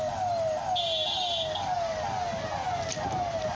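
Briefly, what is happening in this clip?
A warning siren sounding without a break, a fast run of short falling tones repeating evenly, typical of a railway level-crossing alarm.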